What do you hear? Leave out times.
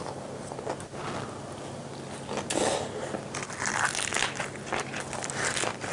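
Close-miked eating: a person gnawing and chewing braised pork trotter (jokbal) meat off the bone, with many irregular sharp clicks and smacks of biting and mouth sounds, a few of them louder.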